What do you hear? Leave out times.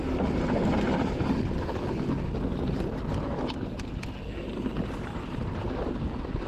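Wind rushing over the camera microphone as a mountain bike rolls down a rocky dirt trail, with tyre noise on dirt and stones and sharp knocks and rattles from the bike.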